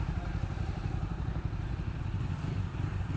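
Ducati Monster 821's L-twin engine idling with a low, rapidly pulsing note.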